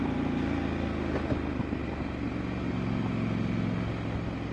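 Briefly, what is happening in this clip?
Motorcycle engine running as the bike is ridden up a dirt road, its note rising and falling with the throttle, with occasional clicks and rattles.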